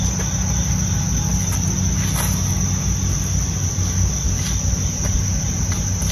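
Insects chirping in a steady, high, unbroken drone, with a low rumble underneath.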